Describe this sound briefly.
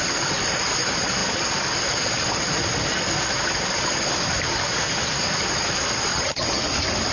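Stream water trickling, under a steady high drone of insects.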